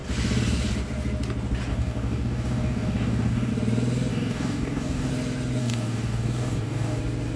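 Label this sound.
engine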